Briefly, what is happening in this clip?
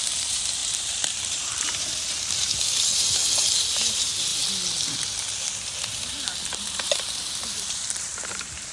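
A wood fire crackling in a small brazier, scattered sharp pops over a low rush. After a short break, fried rice sizzling in a hot griddle pan on a portable gas stove, a steady, louder hiss.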